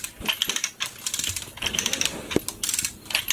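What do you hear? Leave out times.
Manual chain hoist clicking and rattling in quick bursts, one burst with each pull of its hand chain, as it lifts a heavy load.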